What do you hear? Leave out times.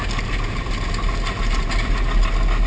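Outboard motor on an aluminium crawfish skiff running slowly with a steady low drone as the boat works along a trap line.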